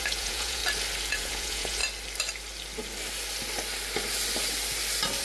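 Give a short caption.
Tomato, garlic and green-chilli masala sizzling in oil in a large aluminium pot as ground spices are tipped in and stirred.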